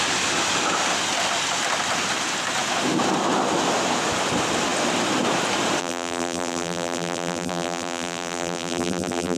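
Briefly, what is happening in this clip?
Steady rain with thunder rumbling.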